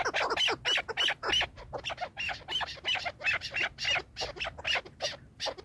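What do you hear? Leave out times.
Chukar partridge calling: long runs of rapid, repeated clucking notes that swell and fade in bouts.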